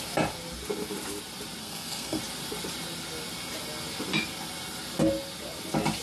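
Hot tap water running steadily into a skillet at the sink while it is washed, with several sharp knocks of the pan, the loudest about half a second in and about five seconds in.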